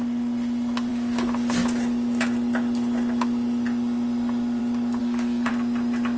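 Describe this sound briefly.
A steady electrical hum at a single pitch, with scattered light clicks and taps as multimeter probes are handled at the terminals of an open breaker panel.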